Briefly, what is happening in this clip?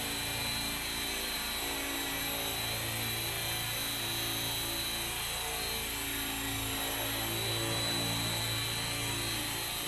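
Esky Belt CP electric model helicopter running steadily as it lifts off and hovers: a continuous high whine from the motor and gears over the hum of the spinning rotor.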